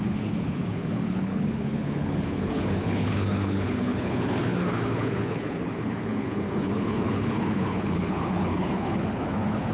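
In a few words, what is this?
bus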